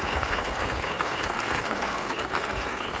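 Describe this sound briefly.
Steady rain falling in a forest, with an insect chirping in a fast, even rhythm throughout.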